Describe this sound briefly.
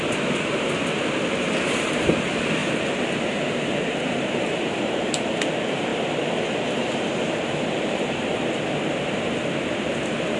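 Heavy downpour falling steadily, a dense even hiss, with a few faint ticks.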